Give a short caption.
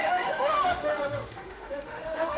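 Chatter of many voices talking and calling out over one another, with no single speaker standing out.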